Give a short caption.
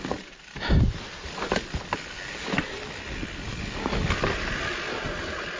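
Trek Farley fat-tyre mountain bike ridden over a wet, rough trail: steady tyre noise on the ground with frequent irregular knocks and rattles from the bike jolting over stones.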